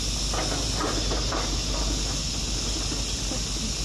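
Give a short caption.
Insects chirring steadily in a high, even drone.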